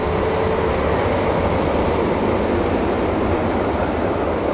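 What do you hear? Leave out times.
Boeing 767-200ER's twin turbofan engines spooling up to take-off thrust.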